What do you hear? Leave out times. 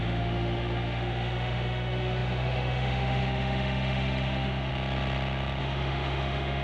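Yamaha TX750 air-cooled parallel-twin motorcycle engine running steadily with a deep, even drone.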